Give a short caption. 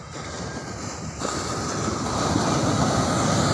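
Ocean surf breaking on a sandy beach.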